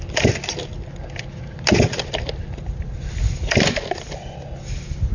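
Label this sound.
knock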